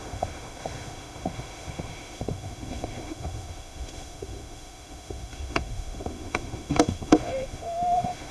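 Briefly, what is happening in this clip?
Horse's hooves clopping irregularly.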